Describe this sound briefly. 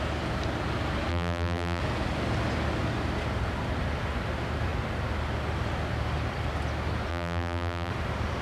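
A steady, unchanging low engine drone with a faint hiss over it.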